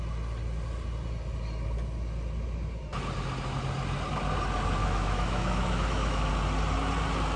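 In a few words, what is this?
truck engine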